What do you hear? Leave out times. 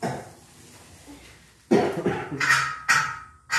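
Masking tape being peeled off a freshly painted table top, coming away in a series of short, sharp rips, about eight in all.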